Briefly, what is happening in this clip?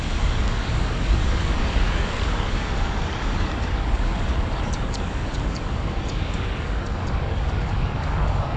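Boeing 737-800's CFM56 turbofan engines running as the airliner rolls out and slows on the runway after landing: a steady, low rumble.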